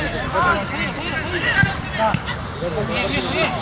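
Two sharp thuds of a football being kicked, about half a second apart, with faint shouting voices from across the pitch.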